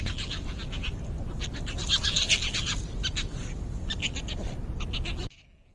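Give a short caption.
Otters calling while mating.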